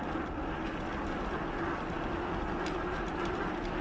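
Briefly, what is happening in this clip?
Modded fat-tire e-bike riding along, a steady hum of motor and tyres over wind noise.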